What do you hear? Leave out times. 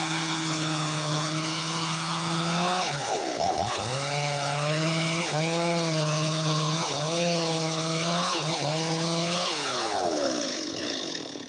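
Stihl MS381 two-stroke chainsaw at full throttle cutting through a large rain-tree (trembesi) log. The engine note sags and recovers over and over as the chain bites into the wood.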